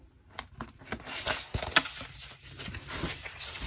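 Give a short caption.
Sticker sheets and paper being handled on a desk: irregular rustling, scraping and peeling, with small taps and clicks.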